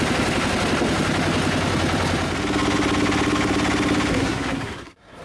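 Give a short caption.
Band sawmill machinery running loudly, a steady engine hum under a fast rattle.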